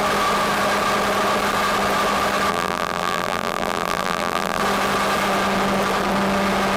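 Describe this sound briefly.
Motorcycle engine running at a steady cruising speed, its pitch holding level throughout.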